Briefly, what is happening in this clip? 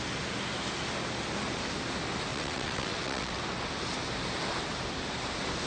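Wind rushing over the microphone and water rushing past the hull on the open deck of a passenger ferry under way, with a steady low engine hum beneath.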